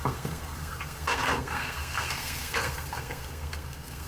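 Beaten egg sizzling in a non-stick frying pan while chopsticks scrape and tap against the pan, spreading and rolling a tamagoyaki. The strokes come at irregular moments, the loudest about one and a half seconds in.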